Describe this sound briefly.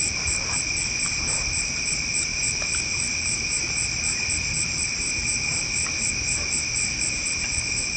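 A steady chorus of night insects such as crickets, with several continuous high trills and one very fast-pulsed chirping.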